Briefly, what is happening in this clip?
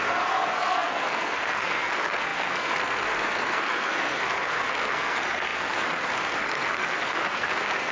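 Concert audience applauding steadily.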